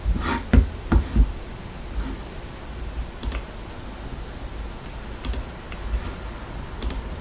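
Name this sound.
computer clicks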